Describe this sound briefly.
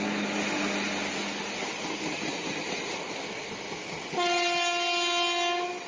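WAP-1 electric locomotive and its passenger express passing at speed.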